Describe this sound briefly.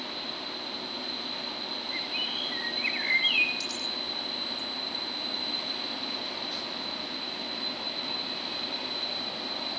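Greater Anglia Class 745 Stadler FLIRT electric multiple unit arriving and slowing into the platform. There is a steady high whine and running rumble that grow louder as the train draws alongside, with brief squeals as it brakes to a stand.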